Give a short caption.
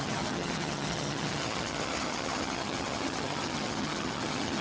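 Heavy ocean surf crashing and churning against basalt rocks.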